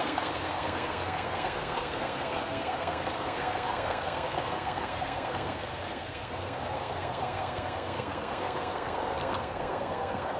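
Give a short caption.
G-scale model train running on garden track, heard from on board one of its cars: a steady rolling rumble of wheels on the rails.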